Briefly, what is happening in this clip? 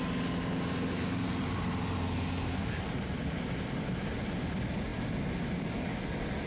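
A four-wheel-drive off-road vehicle's engine running steadily under load as it drives through deep floodwater, with water rushing and spraying against the body and windscreen.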